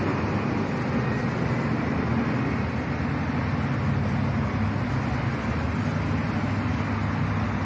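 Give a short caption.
Steady rumble of vehicle engines and traffic.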